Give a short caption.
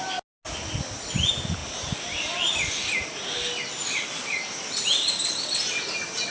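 Small birds chirping and twittering, many short, high chirps overlapping throughout over a faint outdoor hiss.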